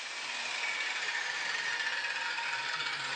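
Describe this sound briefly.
Powerplus 900W angle grinder cutting through sheet metal: a loud grinding screech over a steady motor whine.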